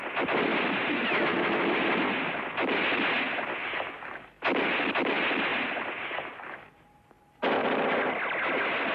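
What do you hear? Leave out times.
Sustained small-arms gunfire in a dense, continuous barrage, shifting abruptly in level several times.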